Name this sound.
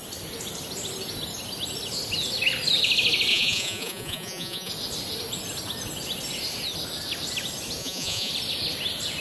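ambience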